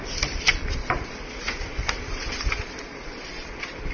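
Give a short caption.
Paper pages of a booklet on a clipboard being turned and handled.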